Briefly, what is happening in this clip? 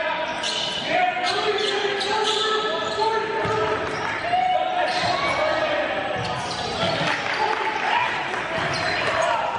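A basketball being dribbled on a hardwood gym floor, with voices calling out throughout, echoing in a large gymnasium.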